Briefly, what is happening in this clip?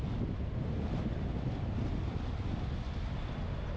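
A car driving along a road: steady low rumble of tyres and engine with a wind-like hiss.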